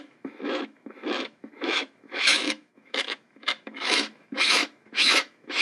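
Razor blade, its corners wrapped in clear tape, scraping cured CA glue flush in a scratch on a French-polished guitar top. It makes short rasping strokes, about two a second.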